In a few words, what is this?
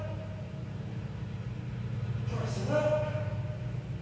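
voice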